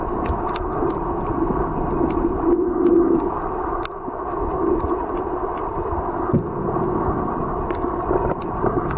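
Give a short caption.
Muffled underwater noise picked up through a camera's waterproof housing: a steady dull rush of moving water with a few louder swells, and many short sharp clicks scattered throughout.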